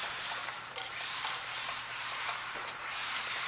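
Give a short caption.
Kyosho Mini-Z MA-020 all-wheel-drive RC car running laps: the high whir of its small electric motor and drivetrain gears, with its plastic drift tires scrubbing on the track mat. The sound rises and falls with the throttle, easing off for short moments through the corners.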